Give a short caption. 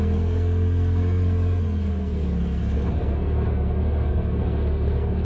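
Polaris RZR Pro XP side-by-side's twin-cylinder engine droning steadily as it drives along a rough dirt trail.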